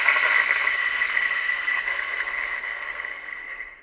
Sound effects > Other mechanisms, engines, machines
AIRHiss-Blue Snowball Microphone, CU Steam Release, Acme Windmaster Nicholas Judy TDC
Steam release. Simulated using an Acme Windmaster.